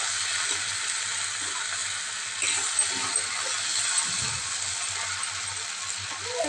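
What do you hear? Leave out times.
Potatoes and chickpeas sizzling in hot oil in a kadai while a metal spatula stirs and scrapes them, with a few clinks.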